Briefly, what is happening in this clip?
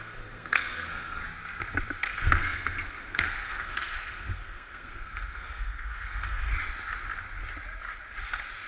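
Ice skate blades scraping and carving on rink ice as a hockey player skates, with low wind rumble on the microphone.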